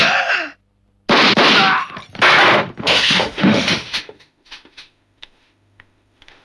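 Several loud, sharp bursts of gunfire in a small room, one just at the start and a cluster of short bursts after a brief gap. They give way to faint clicks and knocks.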